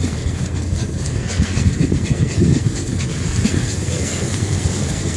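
A small dog panting as it walks on a leash. A quick run of louder breaths comes about one and a half to two and a half seconds in, over a steady low rumble.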